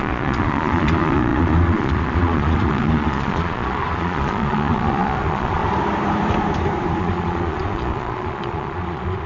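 Light clicks and rustling of electrical wires being handled and spade connectors pushed onto rocker switch terminals, a few clicks scattered through, over a steady background hiss.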